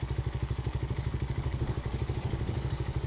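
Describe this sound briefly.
Suzuki Raider Fi motorcycle's single-cylinder engine running on an Aracer aftermarket ECU being street-tuned.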